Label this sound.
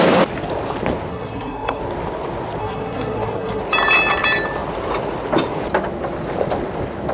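boat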